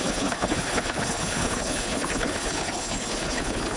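Narrow-gauge steam train passing close by: the small locomotive and its carriages running steadily over the rails.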